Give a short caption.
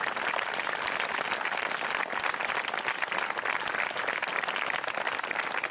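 Audience applauding, a dense, steady clapping that lasts throughout.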